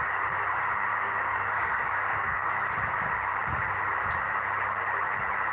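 Steady hiss of radio static on an open channel between transmissions.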